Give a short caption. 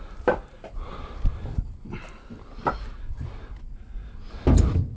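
Dry black locust firewood rounds knocking against each other and thudding down as they are pulled from a pickup bed and tossed out.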